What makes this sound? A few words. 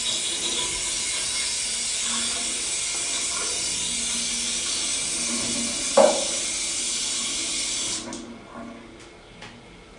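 shower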